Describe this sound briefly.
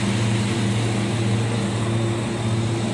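A 3000-litre bulk milk cooler running, with its two refrigeration compressors (a 5-ton and a 3-ton unit) and its milk agitator motor all switched on: a steady machine hum.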